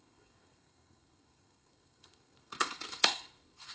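A Stampin' Up! Daisy paper punch pressed down to cut a daisy out of paper: a quick cluster of sharp clicks and snaps from the punch mechanism starting a little under three seconds in, with one more click just after.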